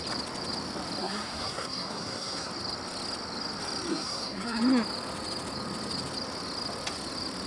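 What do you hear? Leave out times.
Steady high chirring of crickets.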